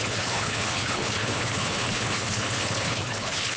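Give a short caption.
Kitchen tap running steadily onto a fish being rinsed by hand in a stainless sink, the water splashing over the fish and cutting board. A low steady hum sits underneath.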